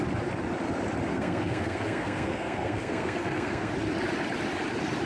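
Wind rumbling on the microphone over surf washing onto a sandy beach, a steady loud noise.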